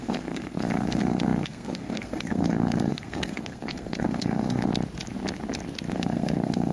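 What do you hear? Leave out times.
Kitten purring loudly.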